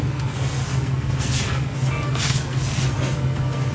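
Steady low hum of room noise in a wooden dojo. Over it come a few faint soft rustles of a hakama and a katana as the sword is drawn from its scabbard and raised overhead.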